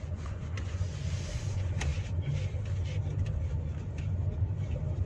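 Low, steady road and drivetrain rumble heard inside the cabin of a Toyota Innova Zenix Q Hybrid as it drives slowly, with a few faint clicks. The suspension is called quiet ("senyap").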